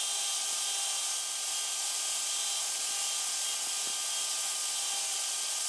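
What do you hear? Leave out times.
Angle grinder with a sanding disc running steadily, a constant motor whine with a hiss, while a wood-and-epoxy knife blank is sanded to shape against the disc.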